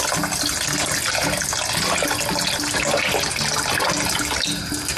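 Hot boiling water poured from a kettle in a steady stream into a pot of bulgur soup, splashing into the broth.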